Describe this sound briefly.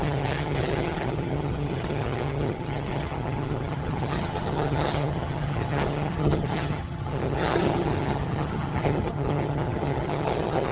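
Steady wind buffeting the microphone of a camera carried by a skier moving fast downhill, a heavy low rumble, with the skis hissing and scraping over packed snow in repeated swells as the skier turns.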